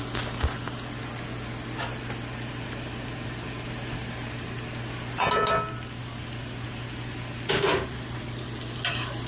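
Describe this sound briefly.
Potatoes and onions frying in fat in a cast iron skillet, stirred with a metal spoon that knocks and scrapes against the pan in sharp clicks.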